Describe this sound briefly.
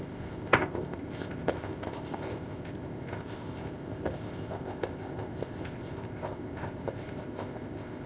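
A knife blade slitting brown paper wrapping and tape, with paper rustling and light scrapes and taps as the cardboard box is handled.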